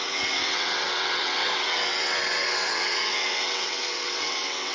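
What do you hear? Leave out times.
Handheld mini pressure washer running steadily, its electric pump whining and the nozzle hissing as it sprays liquid up into the trees.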